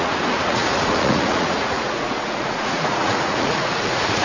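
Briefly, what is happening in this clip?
Sea waves washing on a shore, a steady rush of noise that swells and ebbs.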